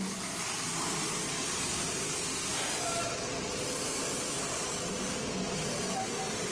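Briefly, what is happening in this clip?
Steady machine noise in a workshop: an even, loud hiss with a low hum and a faint steady tone underneath, from running machinery such as the CNC router's pumps or extraction.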